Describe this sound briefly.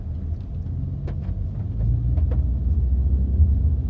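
Car cabin noise from a moving car.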